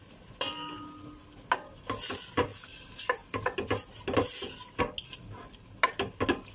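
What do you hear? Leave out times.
Black slotted spoon stirring and scraping against a stainless steel stockpot in bursts of quick strokes, over a faint sizzle of squid, shrimp and garlic frying in olive oil.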